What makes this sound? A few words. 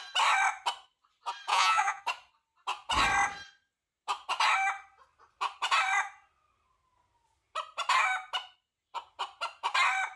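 junglefowl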